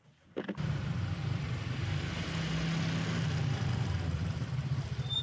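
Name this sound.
scooter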